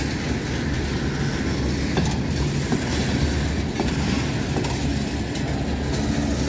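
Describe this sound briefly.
Freight cars of a passing train rolling by: a steady rumble of steel wheels on the rails, with sharp clacks now and then as wheels cross rail joints.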